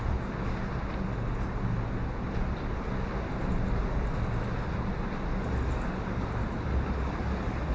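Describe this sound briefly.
Steady low rumble of a water-ride boat moving along its flume channel, with a low machine hum under the water noise.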